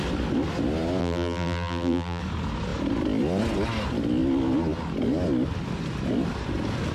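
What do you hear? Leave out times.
Enduro motorcycle engines revving up and down over and over, several at once, their pitch rising and falling in quick sweeps.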